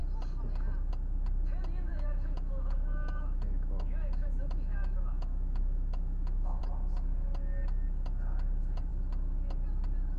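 Car turn-signal indicator ticking steadily, about three clicks a second, over the low hum of the idling engine.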